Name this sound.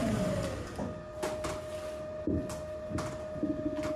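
wood lathe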